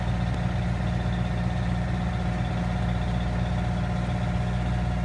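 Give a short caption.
Boat engine running steadily, a low, even drone with a steady higher hum above it, heard from on board.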